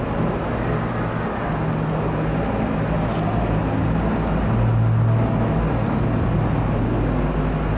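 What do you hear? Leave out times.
Steady outdoor background noise.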